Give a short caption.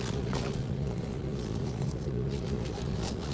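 Sneakers being handled and shifted by hand: soft rustling of mesh fabric and a few light knocks.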